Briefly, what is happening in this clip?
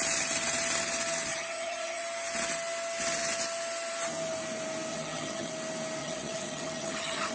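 Vacuum cleaner running with a steady whine, its hose held to a LEGO inline-two vacuum engine that it drives, with a rapid clattering of plastic parts underneath.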